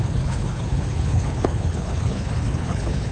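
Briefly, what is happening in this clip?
Low, uneven rumble of wind buffeting a handheld phone's microphone outdoors.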